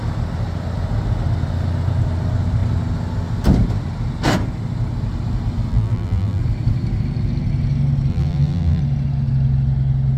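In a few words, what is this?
truck engine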